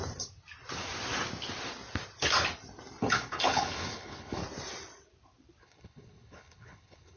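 Shallow bathtub water sloshing and splashing as a hand and a swimming king snake stir it, with a few sharper splashes. The water noise stops suddenly about two-thirds of the way through, leaving only faint drips and ticks.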